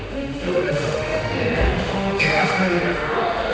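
Badminton in a hall with a wooden floor: a heavy thud of feet on the court about halfway through and a sharp racket-on-shuttlecock crack just after, with people talking throughout.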